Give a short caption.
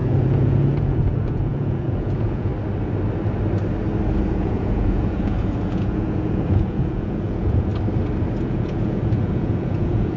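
Audi S8 engine and road noise heard from inside the cabin while driving.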